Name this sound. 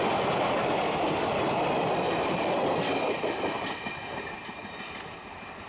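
passenger train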